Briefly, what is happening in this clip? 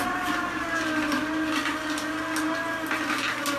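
Vertical slow (masticating) juicer grinding carrot sticks: a steady motor whir whose pitch sags and recovers as each carrot loads the auger, with scattered sharp cracking as the carrots are crushed.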